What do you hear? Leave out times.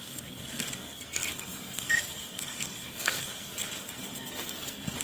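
Footsteps on the slatted plank deck of a hanging footbridge: irregular knocks and clacks of the slats underfoot over a steady low rumble.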